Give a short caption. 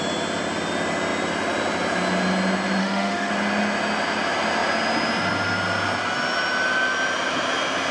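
CNC router spindle and bit cutting plywood: a steady, loud whir and rasp of the cutter in the wood.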